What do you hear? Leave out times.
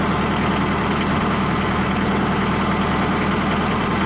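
Compact tractor's 50 horsepower Perkins diesel engine idling steadily.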